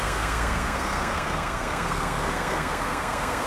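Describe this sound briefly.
Road traffic on a town high street: cars and a van driving past, a steady rumble of engines and tyres that swells and fades as each vehicle goes by.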